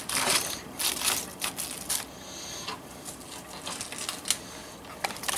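Raw cabbage wedges being pressed by hand into a stainless steel pot: irregular crisp rustling and crunching of the leaves, with scattered light knocks.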